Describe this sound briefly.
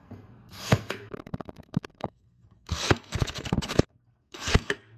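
Cordless brad nailer shooting brads through thin wood slats into a plywood ring, a string of sharp snaps in short clusters, mixed with wooden pieces knocking and clattering as they are handled.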